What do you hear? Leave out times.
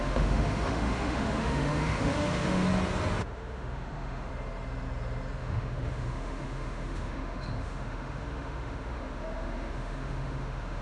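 Iveco Acco Euro6 side-loader garbage truck with its Cursor 9 diesel running while the automated arm grabs and lifts a wheelie bin: a steady engine and hydraulic hum that grows louder, with a few clunks and a rising whine toward its peak.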